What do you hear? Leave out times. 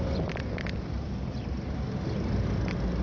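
Wind buffeting the microphone of a camera rigged to a moving bicycle: a steady, low-heavy noise.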